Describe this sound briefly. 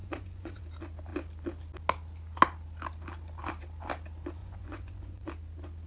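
Chalk coated in creamy grey clay paste being bitten and chewed.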